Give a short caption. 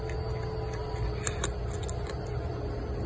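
Cat crunching dry kibble.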